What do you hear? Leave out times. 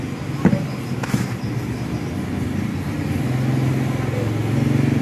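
Plastic parts of a small character desk fan being handled and fitted together.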